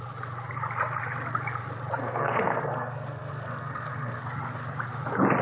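Running stream water gurgling and trickling, swelling louder twice, over a steady low hum.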